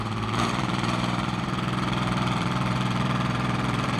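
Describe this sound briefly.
A John Deere diesel farm tractor's engine pulling hard under heavy load, its note held steady. A high whine rises slowly through the pull.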